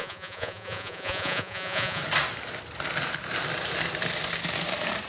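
Shredded paper packing rustling and crinkling irregularly as it is pulled away by hand from a lead tube.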